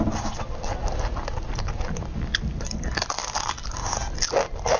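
Biting and chewing of crisp fried pastry: a run of crunches into a deep-fried cherry pie's blistered crust, in several clusters with chewing between them.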